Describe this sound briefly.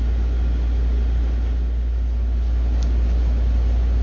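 A steady low rumble that does not change, with a few faint light clicks.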